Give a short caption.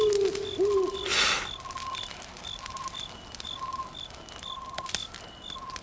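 Night-time nature ambience.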